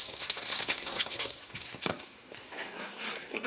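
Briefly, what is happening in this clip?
Yorkshire terrier puppies play-fighting: scuffling and rustling as they tussle on a hardwood floor and cushion.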